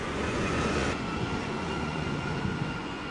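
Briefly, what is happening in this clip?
Diesel engines of Alexander Dennis Enviro200 single-deck buses running and pulling away close by, their whine rising in pitch several times, over steady town traffic.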